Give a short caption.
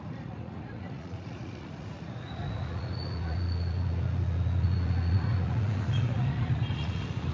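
Busy city street traffic: cars and motorcycles running past.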